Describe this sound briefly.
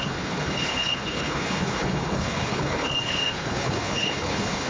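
Rebuilt Merchant Navy class steam locomotive 35006 and its coaches drawing into the platform: a steady rumble of wheels on the rails.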